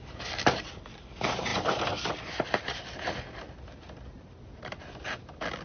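Scissors cutting a sheet of paper in several snipping strokes, with the paper rustling as it is handled. The cutting pauses for a moment past the middle, and a few short snips follow near the end.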